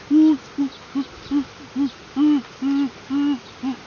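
A man's voice making repeated short hooting 'oh' sounds, about nine in quick succession, a few drawn out longer than the rest.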